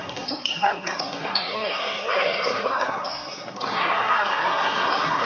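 Basketball being dribbled on a hardwood gym floor, with sharp repeated bounces, short high sneaker squeaks and spectators talking and calling out in a large echoing hall. The crowd gets louder about three and a half seconds in.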